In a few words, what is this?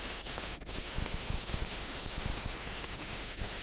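film noise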